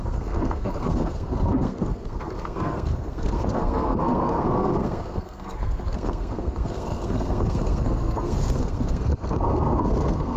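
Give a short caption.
Mountain bike running down a dry dirt trail: a continuous clatter and knocking of the bike over bumps, tyres on dirt, and wind rushing over the action camera's microphone.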